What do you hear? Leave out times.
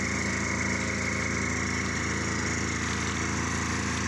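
Small portable petrol generator running at a steady speed, a constant engine drone with a thin high whine above it.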